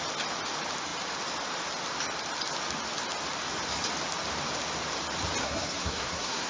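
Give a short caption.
Steady rain falling.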